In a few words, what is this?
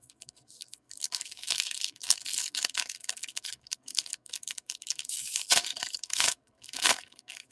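foil wrapper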